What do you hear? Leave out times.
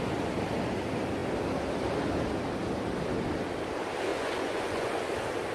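Ocean surf.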